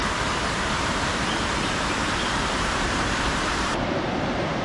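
River water rushing steadily, an even hiss with no distinct events.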